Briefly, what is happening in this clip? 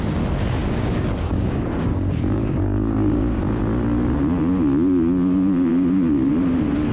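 Motocross bike engine ridden hard, its revs rising and falling again and again with the throttle, heard up close from an onboard camera.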